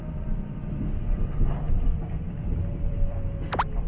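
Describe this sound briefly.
Shuttle bus in motion, heard from inside the cabin.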